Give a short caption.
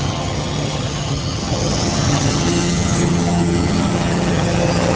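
Road traffic passing through an intersection.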